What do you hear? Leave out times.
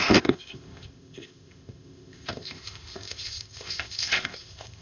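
Scattered clicks, rattles and knocks of a landing net and fishing lure being handled against a kayak while a bass is unhooked.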